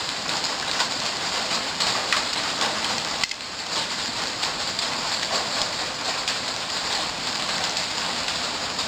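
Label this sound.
hiss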